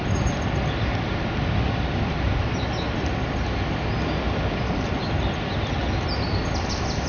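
A steady low rumble of distant traffic, with short high-pitched calls of small birds every second or two.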